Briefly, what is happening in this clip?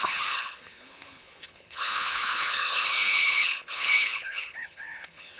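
Huina remote-control toy excavator's small electric motors whining as it moves.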